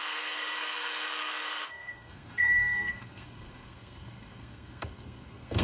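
GE Profile Spacemaker XL 1400 over-the-range microwave running a cup of water with its new magnetron, a steady hum that shuts off abruptly about two seconds in. A single high beep of about half a second follows, marking the end of the heating cycle. A loud clunk comes right at the end.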